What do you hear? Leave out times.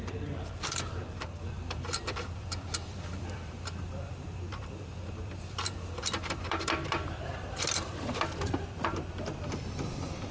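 Scattered sharp clicks and taps of small metal and plastic parts being handled and fitted on a car's shift linkage.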